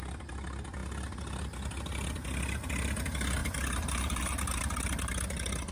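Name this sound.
aircraft engine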